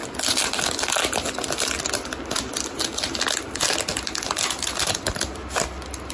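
A hockey card pack's wrapper being torn open by hand: irregular crinkling and tearing, loudest about a second in, dying away about five and a half seconds in as the cards come out.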